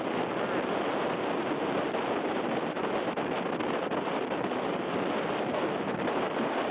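Strong tropical-storm wind buffeting the camera's microphone in a loud, steady rush of noise, with heavy surf breaking underneath.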